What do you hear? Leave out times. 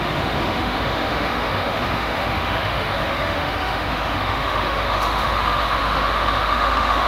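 Two diesel locomotives at the head of a freight train running as it rolls slowly closer, a steady low rumble.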